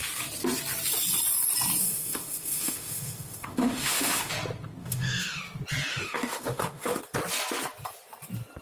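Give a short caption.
Stainless-steel tumbler clinking and knocking against the tile floor as it is handled.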